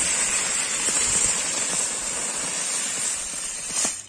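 Chakri ground spinner fireworks spinning and spitting sparks: a steady, loud, high hiss that swells briefly and then cuts off about four seconds in as they burn out.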